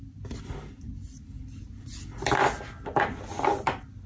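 Hands handling a paper planner page and a sticker: a few short taps and rustles, the loudest about halfway through, over faint room noise.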